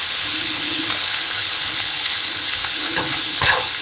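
Soft clicks and scrapes of a metal fork pushing cooked chicken pieces into a halved red pepper, a few of them around three seconds in, over a faint steady hiss.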